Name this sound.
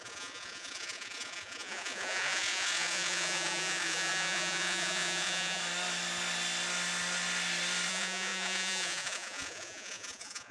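power saw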